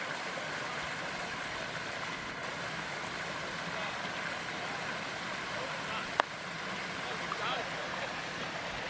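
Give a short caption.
Steady splashing of water from a floating pond aerator churning the surface of a trout pond.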